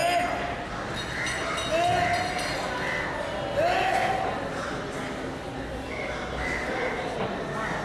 Crawford Meat Market Bombay
Ambiance intérieur - marché aux viandes
Mumbai Suburban, Maharashtra, India, November 2003